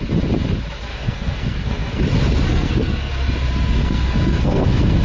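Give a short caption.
Farm tractor engine running while its raised tipping trailer unloads chopped corn silage onto a pile, with uneven rumbling bursts.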